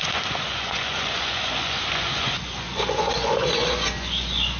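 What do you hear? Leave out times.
Sliced onions dropped into hot oil in a kadhai.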